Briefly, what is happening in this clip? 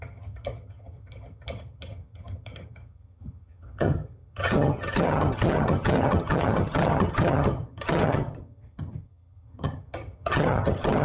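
Slide hammer being worked to pull the thermostat out of a transmission thermostat block: scattered knocks and clinks.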